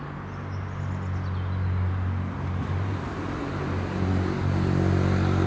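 Class 170 Turbostar diesel multiple unit pulling away, its underfloor diesel engines giving a steady low drone. The drone swells and gains a higher tone about halfway through, then drops back near the end.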